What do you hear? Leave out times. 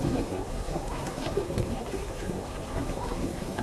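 Small boat's outboard motor running steadily at idle with an even hum, over the slap of water on the hull and scattered knocks on the boat.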